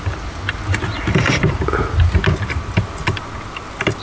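A handful of light clicks and taps as a multimeter test probe tip touches the screws and plastic connector strip of a heating wiring centre, with some low handling rumble.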